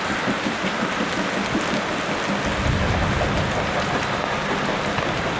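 Rain falling steadily, with a low rumble swelling about two and a half seconds in.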